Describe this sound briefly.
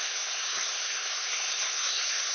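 Outdoor ambience.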